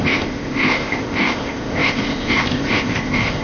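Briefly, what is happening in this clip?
Potato chips being chewed.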